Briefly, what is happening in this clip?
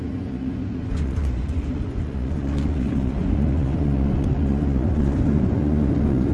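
Boeing 737-800 cabin noise during landing: a steady engine hum.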